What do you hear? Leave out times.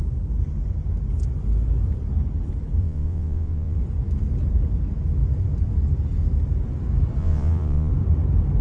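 Car driving along a road: a low, steady rumble of engine and tyre noise that grows gradually louder as the car gathers speed.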